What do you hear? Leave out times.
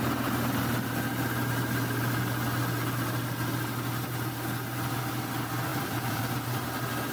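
Vacuum road-cleaning truck running steadily as it creeps along with its suction head down: a continuous low engine drone with a thin steady whine above it.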